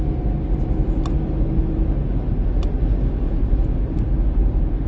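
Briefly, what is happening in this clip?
Steady low rumble of a car driving, with road and engine noise heard from inside the cabin.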